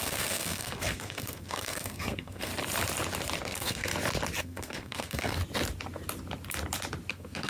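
Clear plastic zip-top bag crinkling and rustling as clothing is stuffed into it by hand, with a quick run of sharp clicks near the end.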